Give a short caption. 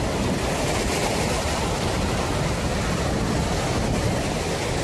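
Small waves breaking and washing up a sandy beach in a steady hiss.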